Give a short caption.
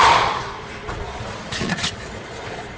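A carpenter's power tool running loudly, a steady motor whine that rises a little in pitch.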